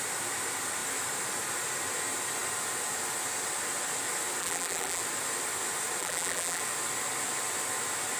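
CNC laser engraving machine running while it engraves a wooden sheet: a steady noise with faint steady tones in it.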